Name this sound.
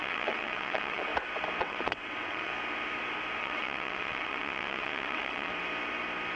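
hiss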